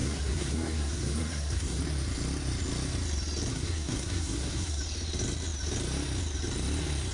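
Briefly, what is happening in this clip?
Bajaj Pulsar 220F's 220cc single-cylinder fuel-injected engine heard at the exhaust.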